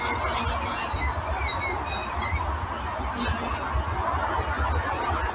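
Wild birdsong: a run of short, high chirping phrases, mostly in the first half, over a low steady rumble.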